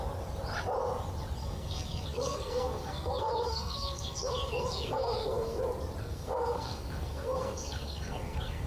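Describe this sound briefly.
Birds calling at a seed feeder: short runs of low, quick notes.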